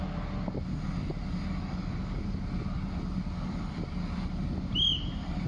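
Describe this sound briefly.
Crane engine running steadily, with wind buffeting the microphone.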